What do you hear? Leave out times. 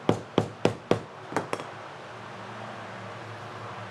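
Small hammer tapping glued layers of leather flat on a cutting mat to set the glue bond: a run of about ten quick taps, a pause.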